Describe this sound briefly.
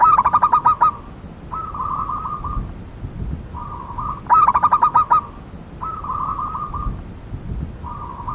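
Zebra dove (perkutut) singing.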